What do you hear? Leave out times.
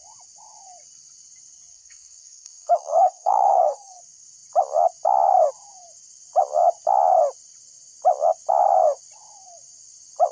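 Spotted dove (tekukur) cooing.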